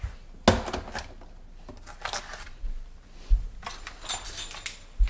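Kitchen handling noises: scattered knocks and a few dull thuds as things are picked up and moved, with a short spell of light metallic rattling about three and a half to four and a half seconds in.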